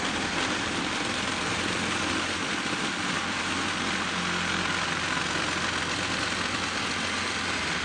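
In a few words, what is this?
power shears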